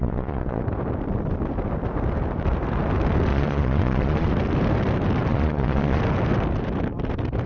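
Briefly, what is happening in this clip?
Steady, loud wind buffeting and road noise heard from a moving vehicle.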